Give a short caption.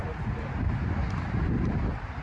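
Wind rumbling on the microphone, with players' voices and several sharp smacks scattered through it from a roundnet ball being hit and bouncing off the net.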